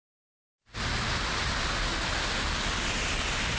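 About a second of dead silence, then a steady, even hiss of background noise with no distinct events in it.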